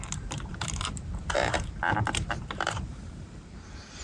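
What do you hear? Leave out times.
Hands handling the plastic wiring connectors in a 2014 Mustang GT's steering-wheel hub while working the steering wheel control harness loose from the clock spring: faint, irregular clicks and rustles.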